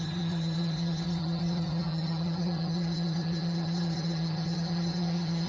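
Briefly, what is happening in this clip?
CNC router spindle driving an HSD double-sided drilling aggregate head, running at speed with a steady low hum and a high whine.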